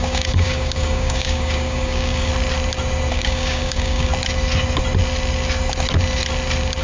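A few sharp computer mouse clicks, the clearest about half a second in and twice more near the end, over a steady low electrical hum.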